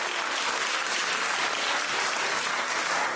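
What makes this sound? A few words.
audience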